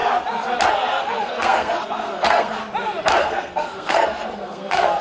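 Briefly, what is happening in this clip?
A crowd of men doing matam.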